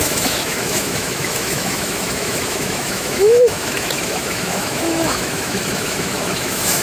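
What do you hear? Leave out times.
A steady rushing hiss like running water, with a few brief rustles and crackles of dry grass, twigs and soil as a hand digs through them.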